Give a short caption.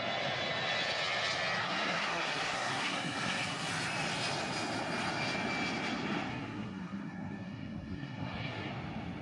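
Twin-engine jet airliner on its takeoff roll, its turbofan engines at takeoff thrust: a steady rush that grows louder as it speeds past, with the engines' whine falling in pitch as it goes by.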